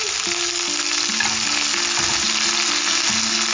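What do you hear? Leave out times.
Butter sizzling in a hot frying pan around a seared filet mignon and a lobster tail, a steady frying hiss with scattered sharp spits and pops. The melted butter is being spooned over the lobster as it cooks.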